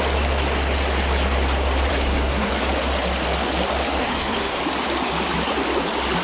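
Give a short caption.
Shallow mountain river running over stones and riffles: a steady rush of water.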